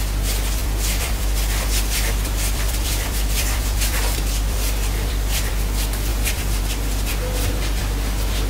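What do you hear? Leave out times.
Hands handling a ball of yeast dough on a floured wooden board, with soft, irregular rustling, rubbing and light pats as it is turned and pressed flat. A steady low electrical hum runs underneath.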